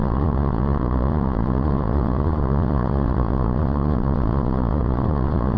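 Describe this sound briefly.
Locost race car's engine running hard at racing speed, heard from the open cockpit with wind noise.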